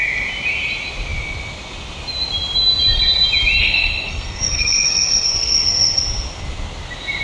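Several songbirds singing in woodland, clear whistled phrases overlapping one another. A high, thin, held whistle sounds in the middle.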